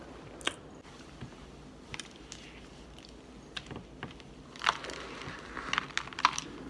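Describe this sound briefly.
Biting into and chewing a block of pressed cornstarch.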